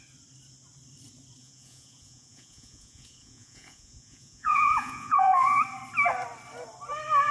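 A pack of beagles starts baying about four and a half seconds in, several hounds giving mouth at once in overlapping, wavering howls: the hounds are running a rabbit on scent.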